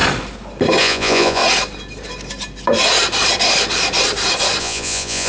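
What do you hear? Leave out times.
Hand rubbing strokes along a wooden guitar fretboard, irregular back-and-forth passes over the wood around a freshly filled 12th-fret inlay.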